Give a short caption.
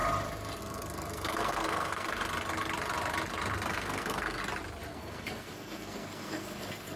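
PTO-driven wood chipper run by a Massey Ferguson tractor engine, chipping beech branches and blowing the chips out of its discharge chute. The machine noise swells as wood is drawn in and chewed, and the sound changes abruptly several times.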